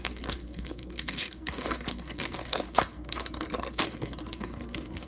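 Plastic-foil hockey card pack wrapper crinkling and tearing as it is torn open by hand, a dense run of irregular crackles with one sharper, louder crackle about three and a half seconds in.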